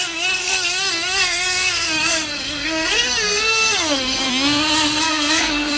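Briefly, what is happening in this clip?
Single-cylinder two-stroke nitro glow engine of a TFL Caudwell F1 RC racing boat running flat out, a high, buzzing engine note whose pitch wavers continually.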